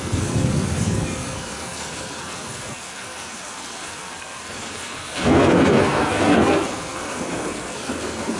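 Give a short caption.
Heavy rain falling steadily under rolling thunder.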